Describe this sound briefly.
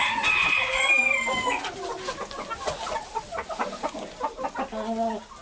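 A flock of Silver Spangled Appenzeller Spitzhauben chickens clucking and calling, many short calls overlapping.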